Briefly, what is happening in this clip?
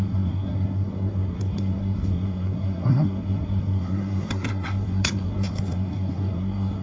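Steady low mechanical hum, with a scattering of small sharp plastic clicks as a Logitech wireless mouse and its AA battery are handled, the battery taken out and refitted.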